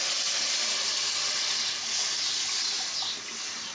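Water going into a hot pot of fried onion-tomato masala, sizzling and hissing, then slowly fading.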